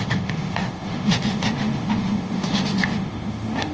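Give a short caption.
Kitchen knife slicing red chilies on a wooden cutting board: a run of sharp, irregular taps as the blade hits the board.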